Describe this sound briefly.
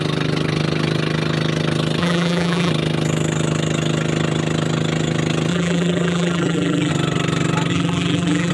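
A small motorboat's engine running steadily under way, its note shifting slightly a few times, over the rush of water along the hull and wake.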